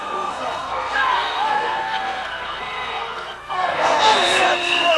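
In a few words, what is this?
crowd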